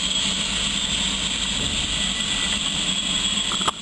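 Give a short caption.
BR Standard Class 9F steam locomotive 92203 'Black Prince' standing with steam escaping in a loud, steady hiss over a low steady drone.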